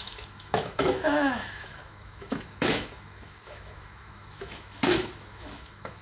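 Small plastic water bottle, partly filled, thudding down on a hard tiled floor as it is flipped, four sharp hits spread over a few seconds with the one about four and a half seconds in loudest. A boy's brief voice sound with falling pitch comes between the first two hits.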